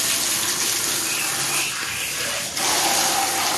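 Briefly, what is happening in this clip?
Steady, dense hiss of hot oil sizzling as masala vadas deep-fry.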